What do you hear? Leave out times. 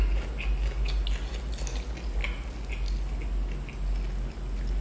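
Close-miked chewing of roasted chicken and fingers tearing its moist meat apart, small wet clicks and crackles coming in irregular clusters. A steady low hum runs underneath.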